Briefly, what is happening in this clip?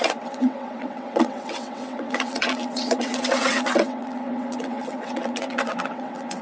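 Items being handled and set down on a desk: scattered light clicks and knocks.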